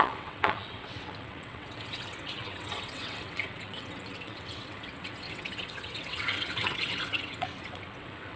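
Melted jaggery syrup poured from a metal pan through a plastic strainer into a steel pot of cooked broken wheat, trickling and dripping. The flow is busiest a little past the middle, with two sharp clicks near the start.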